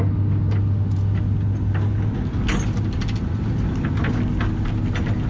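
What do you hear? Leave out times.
Caterpillar excavator's diesel engine and hydraulics running steadily, heard from inside the cab, with a low hum and a hydraulic whine that rises and falls as the boom and bucket move. Scattered clicks and rattles of gravel come from the bucket spreading the rock.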